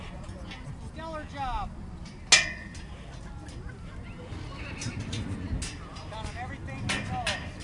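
A horse whinnying, once about one and a half seconds in and again near the end, each call wavering and falling in pitch. A single sharp knock about two and a half seconds in is the loudest sound.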